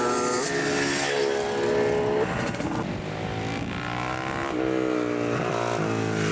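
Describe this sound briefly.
Motorcycle engines revving hard as bikes climb a hill-climb course, the pitch rising through each gear and dropping at every shift, with several bikes passing one after another.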